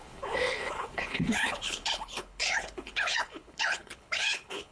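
Kitten mewing in a quick series of short, high calls, about six in a row, while play-fighting, after a short noisy scuffle about half a second in.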